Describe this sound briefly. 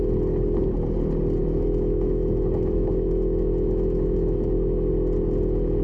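Polaris 1000 XP side-by-side's twin-cylinder engine running steadily while driving.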